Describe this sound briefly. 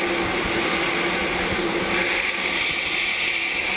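Homemade turbocharger gas turbine's rotor winding down with a falling whine.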